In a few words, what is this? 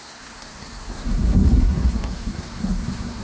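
rain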